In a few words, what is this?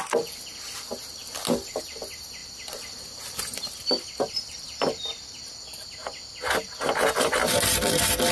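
hand saw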